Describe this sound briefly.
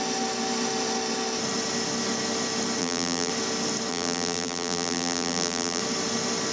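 Metal lathe taking a turning cut on the outside of a bearing housing with a carbide insert tool: the motor and gear whine runs steadily under the hiss of the cut.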